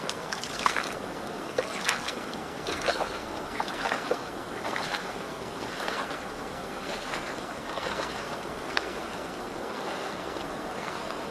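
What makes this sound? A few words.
river water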